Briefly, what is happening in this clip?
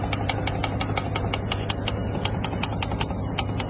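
Hand pump on a pressure-type concrete air meter being stroked to bring the chamber up to pressure.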